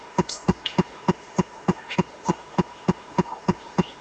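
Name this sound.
clicking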